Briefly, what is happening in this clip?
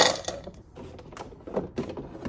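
Kitchen handling sounds: a series of separate clicks and clatters of a drinking glass and Nespresso Vertuo coffee capsules being picked out of a drawer.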